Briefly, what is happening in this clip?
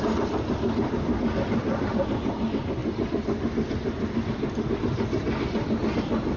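BR Standard Class 9F 2-10-0 steam locomotive Evening Star working a train: a steady, rapid run of beats and rail clatter that keeps on without a break.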